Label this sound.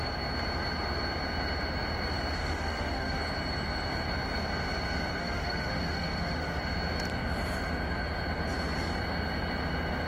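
diesel locomotive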